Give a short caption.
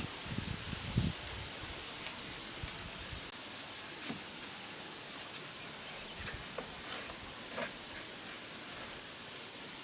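Insects calling: one steady high whine with a fast pulsing trill just below it, going on throughout.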